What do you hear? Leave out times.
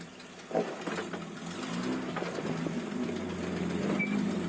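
Land Rover Series IIa engine running at low revs as the vehicle crawls over rocks.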